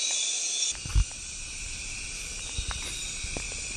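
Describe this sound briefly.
A chorus of night insects in the rainforest: steady, high-pitched buzzing and trilling with a few held tones.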